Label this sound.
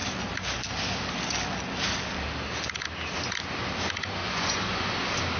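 keys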